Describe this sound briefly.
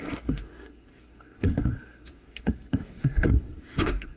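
Blue painter's tape being pulled from the roll, torn and pressed down by hand, with scattered knocks and taps as tape rolls and pieces are set down on a cutting mat.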